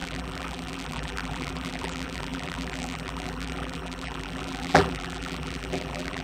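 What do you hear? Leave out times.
Steady drone of kitchen ventilation with a low hum, broken by a handful of sharp clinks of ceramic bowls and utensils as broth is served from a wok into the bowls.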